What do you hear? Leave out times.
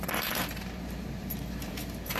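Metal costume jewelry clinking as tangled necklaces and pendants are handled on a wooden table.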